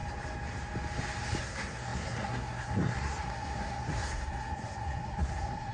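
Ichibata Electric Railway 7000-series electric railcar running at low speed just after departure, heard on board: a steady high whine from its electric traction drive over a low running rumble, with a few soft knocks from the wheels on the track, the clearest about two and a half seconds in.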